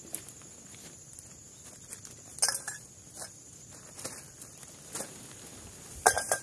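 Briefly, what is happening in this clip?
Scattered rustling and clattering from a nylon dome tent and its poles being handled as the tent is taken down, with a plastic bag rustling alongside.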